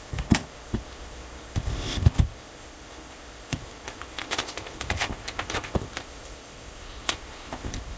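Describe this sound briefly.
Computer keyboard keys clicking in irregular short runs.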